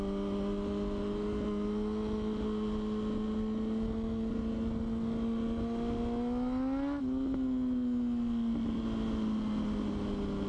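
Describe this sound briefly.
2006 Yamaha R1 inline-four sport bike with GYTR slip-on exhausts, running at steady revs under way, with wind rumble on the microphone.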